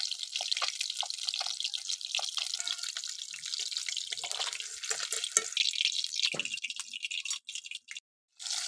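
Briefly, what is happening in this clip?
Hot oil in a kadai sizzling loudly as turmeric-marinated small fish fry.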